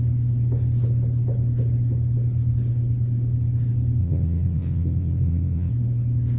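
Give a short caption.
A steady low hum throughout.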